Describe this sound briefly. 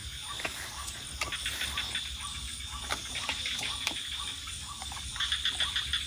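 Night chorus of insects and frogs: a steady high insect trill.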